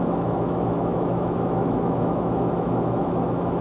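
Steady low hum with a faint hiss in the background; no distinct sounds stand out.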